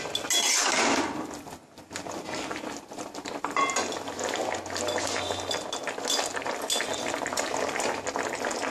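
A flat metal spatula scrapes and stirs through vegetables in a metal kadai for about the first second and a half. Then the shukto, just thickened with milk and flour, simmers with a faint steady bubbling and crackle.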